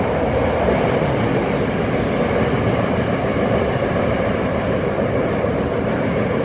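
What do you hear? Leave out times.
Tokyo Metro Hanzomon Line subway train running between stations, heard from inside the passenger car: a steady rumble of wheels and running noise with an even hum on top.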